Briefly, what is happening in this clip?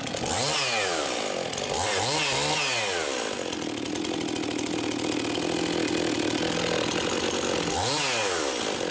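Husqvarna 51 50cc two-stroke chainsaw running with no load, revved up and back down to idle several times and held at high revs in between.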